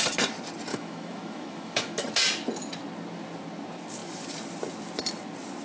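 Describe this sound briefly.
Sheet glass clinking and knocking sharply on the work table as it is handled, a handful of times, with a glass cutter scratching as it scores the glass.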